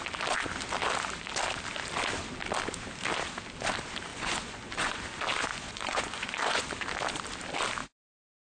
001 - Footsteps On Gravel B
Field-Recording, Footsteps, Rocks, Gravel, Walking, Foley